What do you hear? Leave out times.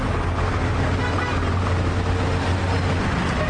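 Busy city street traffic: vehicle engines running steadily.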